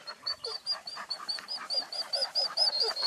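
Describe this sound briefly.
Wolves whining and squeaking close to the microphone: many short cries that slide up and down in pitch.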